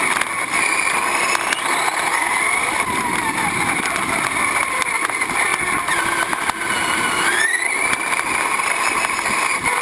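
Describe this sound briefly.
Onboard sound of a Hong Nor X2CRT radio-controlled truggy driving over gravel and grass, its motor rising and falling in pitch as it speeds up and slows.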